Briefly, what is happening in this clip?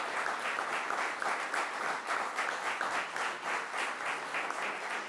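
Audience applauding steadily.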